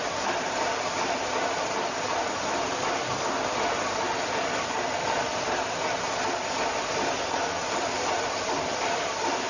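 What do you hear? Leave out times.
Paint sprayer spraying paint onto a concrete block wall.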